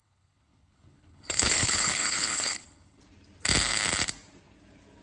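MIG welder arc crackling in two short welds on a steel tube: the first starts about one and a half seconds in and lasts just over a second, the second, about half a second long, follows about a second later.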